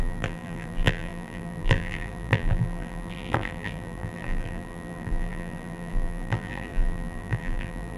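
A utensil tapping and scraping against a plastic mixing bowl as thick scone batter is scooped out: irregular sharp taps, about one or two a second, with short scrapes between.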